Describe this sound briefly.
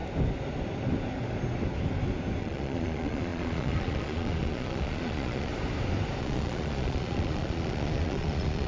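Passenger train hauled by a Bombardier TRAXX electric locomotive rolling out of a station at low speed: a steady rumble of wheels on the rails.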